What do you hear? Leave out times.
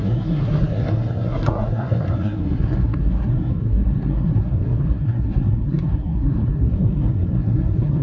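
Jet airliner cabin noise from a Boeing 777-300ER: a steady low rumble with faint steady whines.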